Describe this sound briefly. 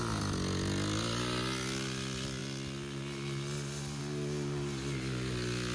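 High-output 140cc four-stroke pit-bike engine of an off-road go kart running hard under throttle while the kart drifts, its pitch dipping and climbing again a few times as the revs change.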